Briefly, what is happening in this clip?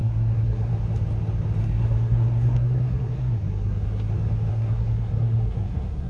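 Diesel engine of a First South Yorkshire bus heard from inside the passenger saloon while under way: a steady low engine hum whose pitch steps up and down several times as the bus speeds up and slows.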